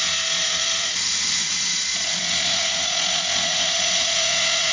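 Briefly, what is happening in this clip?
Corded electric drill clamped in a vise, spinning a sanding disc with a steady whine while a small wooden piece is pressed against it and sanded.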